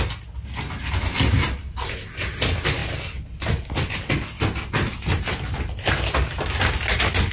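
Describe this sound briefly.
Adhesive paper stuck to a cat's paws crackling and peeling off a wooden floor as the cat walks, an irregular run of sticky crackles and tearing sounds.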